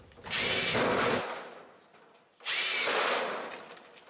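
Cordless drill run in two bursts of about a second each, its motor whine rising as it spins up and falling away as it stops.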